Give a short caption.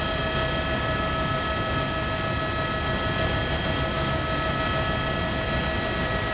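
Helicopter heard from inside the cabin during takeoff and climb-out: steady rotor and engine noise with several steady whining tones over it.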